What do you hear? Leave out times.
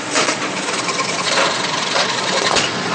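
Hand tools working the wooden dowel pegs on a tabletop.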